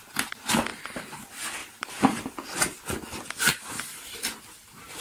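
Cardboard packaging being handled and opened by hand: irregular rustles, scrapes and light knocks of box flaps and inserts.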